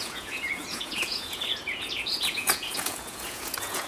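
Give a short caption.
Small songbirds chirping in leafy woodland, over the rustle of branches being pulled and handled. A few sharp cracks of wood cut through.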